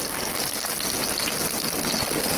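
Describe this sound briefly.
Chicken drumsticks frying in oil in a cast iron skillet: a steady sizzle thick with fine spitting and popping.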